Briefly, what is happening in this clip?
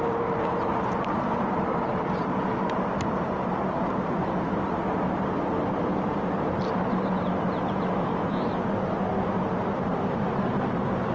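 Diesel locomotive engine running steadily with a low hum.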